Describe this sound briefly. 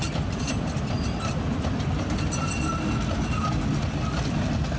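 Loaded sugar cane wagons of a cane train rolling past with a steady rumble and sharp clicks of wheels over the rail joints.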